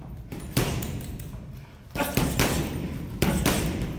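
Strikes landing on a Fairtex heavy bag: several heavy thuds about a second apart, each a sudden smack that dies away quickly.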